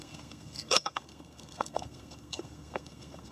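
A handful of light clicks and taps of aluminium cot frame tubes being handled and dropped into the holes of the cot's side rail, with a sharp click at the start and quiet gaps between.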